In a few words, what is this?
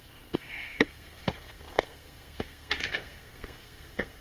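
footsteps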